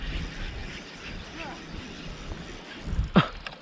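Spinning fishing reel being handled and wound, its gears and handle clicking, under wind buffeting the microphone. A brief shout about three and a half seconds in.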